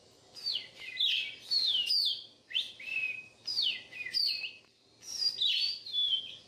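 Budgerigar chirping: a run of short calls, each sweeping down in pitch, followed near the end by a few quick sharp clicks.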